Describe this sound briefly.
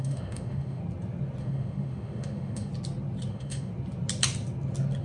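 Crab shell clicking and crackling as meat is picked out of it by hand.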